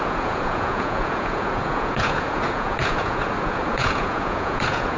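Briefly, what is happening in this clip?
Wood being chopped with a hand tool.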